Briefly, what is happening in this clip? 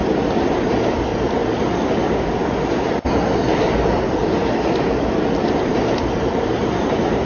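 Subway train running on the rails.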